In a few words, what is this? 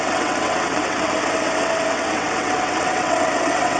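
truck engine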